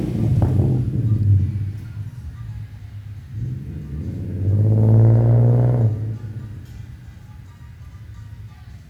Soundscapes > Urban
Muscle Car Throttle Blips and Take Off
Throttle blips and take-off was recorded with a Pixel 9 using the Pfitzinger Voice Design Field Recorder app. This was recorded late in the evening near a bar as people were leaving. I was just recording some ambient traffic. Someone had a car they were proud of and wanted to let everyone hear it. I didn't catch the make of the car.
racing, car, field-recording, motor, auto, passing